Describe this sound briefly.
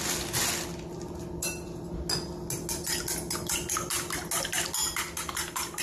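Eggs being beaten with chopsticks in a bowl: rapid clicking of the chopsticks against the bowl's side, in runs broken by short pauses.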